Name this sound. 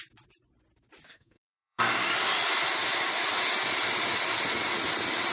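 circular saw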